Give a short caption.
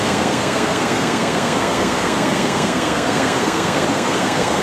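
Whitewater rushing down an artificial slalom canoe channel: a loud, steady, unbroken rush of churning water.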